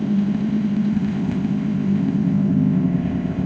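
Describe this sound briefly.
M4 Sherman tank driving past close by, its engine running loud and steady.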